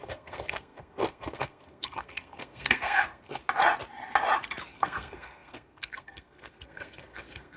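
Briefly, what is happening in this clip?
Close-miked eating: cutlery clicking against dishes.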